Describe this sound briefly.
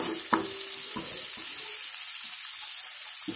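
Chopped shallots sizzling in hot oil in a metal kadai on high flame, with a wooden spatula scraping and knocking against the pan as they are stirred, some knocks leaving a brief ring of the metal.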